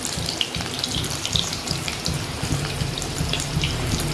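Batter-coated cauliflower florets deep-frying in hot oil: a steady sizzle dotted with many small crackling pops.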